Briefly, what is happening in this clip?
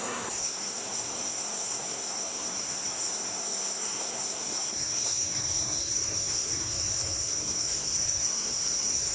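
Steady, high-pitched chorus of forest insects, running without a break.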